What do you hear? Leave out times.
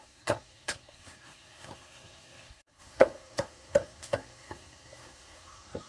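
Large knife chopping taro stalks on a wooden board.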